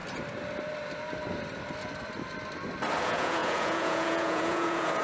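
Tractor engine running steadily under load, pulling a Kverneland CLC Pro stubble cultivator through dry soil, with a steady whine over the noise. About a third of the way in the sound cuts abruptly to a louder, closer take of the tractor working, with a different set of whine pitches.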